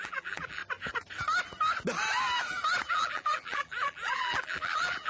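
Men laughing loudly, with fast, high-pitched cackles in short repeated bursts.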